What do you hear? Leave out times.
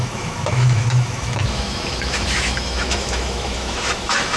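A few small, sharp clicks and taps over a low steady hum.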